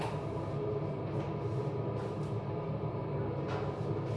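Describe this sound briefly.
Steady machine hum from a household appliance or fan, with scattered clicks and knocks of dishes and utensils being handled at a kitchen sink.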